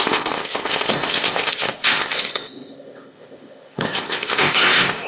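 Crinkling and rustling of a plastic packet of dried bonito flakes being handled as the flakes are shaken out. It comes in two spells with about a second of silence between them, and the loudest crackle comes near the end.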